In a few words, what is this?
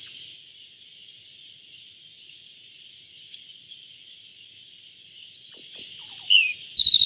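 bunting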